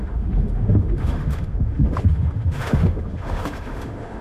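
Water sloshing and swishing: a low rumble with several soft swishes about a second apart, growing quieter near the end.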